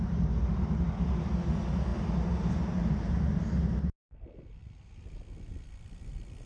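Wind rushing over an action camera's microphone on a moving road bicycle: a steady low rumble. It cuts off about four seconds in, then comes back quieter and builds again near the end.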